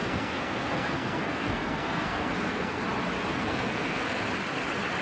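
River water rushing and splashing along the houseboat's pontoon hull as the boat pushes through the current, a steady noise.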